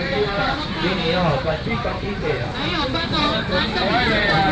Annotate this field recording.
A variety of market selling voice, Traffic sound, Walking through the market